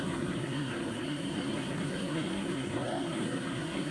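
A small engine running steadily at an unchanging pitch.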